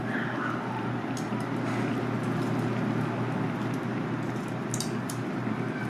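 Turban shells sizzling and bubbling in their own juices on a gas grill, a steady crackling hiss. A few sharp clicks about five seconds in.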